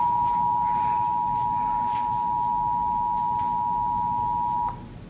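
Emergency Alert System two-tone attention signal: two steady pitches sounding together, marking the start of a Severe Thunderstorm Warning. It cuts off suddenly about four and a half seconds in.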